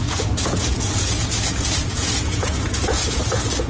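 Scattered light taps and clicks, as of kitchenware being handled, over a steady background hiss.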